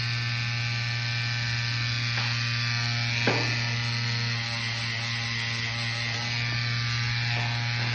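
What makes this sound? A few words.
tattoo machine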